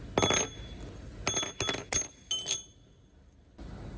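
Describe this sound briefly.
A metal lathe running as it turns an aluminium part.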